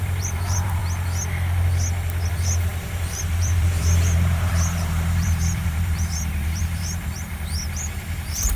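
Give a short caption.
Bulbul nestlings begging.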